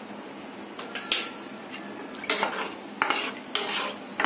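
Perforated stainless-steel spatula stirring a thin, watery curry gravy in a pan, scraping and clinking against the pan about six times at uneven intervals, more often in the second half.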